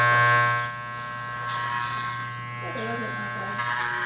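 Electric hair clippers buzzing with a steady hum, running through a boy's hair. The buzz is loud at first and drops to a quieter level about a second in.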